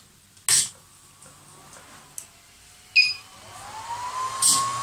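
Ender 3 3D printer powered on: a sharp click with a brief chirp about three seconds in, then its cooling fans spin up with a rising whine that levels off, over a low hum.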